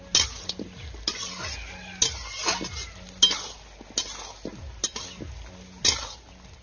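Metal spatula scraping and knocking against an iron kadai as a thick curry is stirred, about one sharp stroke a second, with the curry sizzling in between.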